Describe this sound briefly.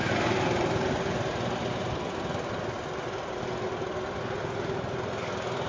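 Hovercraft engine and caged air propeller running with a steady drone. It is loudest as the craft passes close and slowly fades as it moves away.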